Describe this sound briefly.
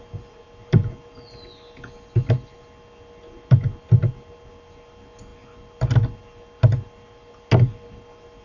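Sharp knocks at a computer desk, about eight at irregular spacing, some in quick pairs and the last the loudest, over a faint steady electrical whine.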